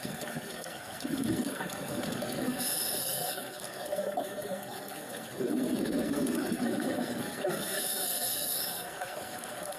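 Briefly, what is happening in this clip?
Scuba diver breathing through a regulator underwater.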